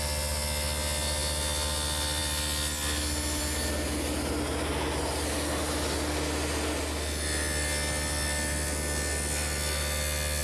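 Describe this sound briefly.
A table saw with a stacked dado head cutter runs steadily as it cuts a 1/4-inch-deep dado across a mahogany plywood panel.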